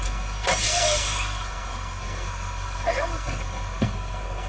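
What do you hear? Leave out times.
School bus engine running with a steady low rumble, heard from inside the cabin.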